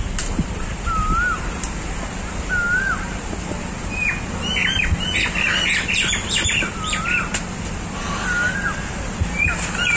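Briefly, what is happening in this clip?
Songbirds calling in the trees.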